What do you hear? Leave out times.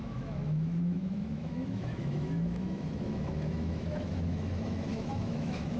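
ZiU-682G trolleybus traction motor whining and rising in pitch as the trolleybus accelerates, over the steady rumble of the ride, heard inside the passenger cabin.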